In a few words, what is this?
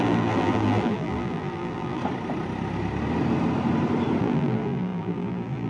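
backhoe loader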